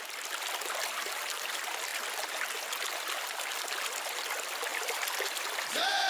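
Steady rushing, trickling noise like running water, with faint crackles. About six seconds in, a loud held tone with several overtones starts and slides slightly in pitch.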